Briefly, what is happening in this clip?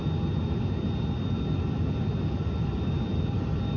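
Cabin noise of a Cessna Citation XLS business jet in flight: a steady, loud low rumble of airflow and its two rear-mounted Pratt & Whitney Canada PW545 turbofans, with a faint, steady high engine whine on top.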